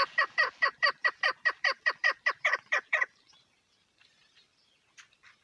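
Female chukar partridge calling: a rapid run of about sixteen short notes, each sliding down in pitch, about five a second for three and a half seconds, then a few faint notes near the end.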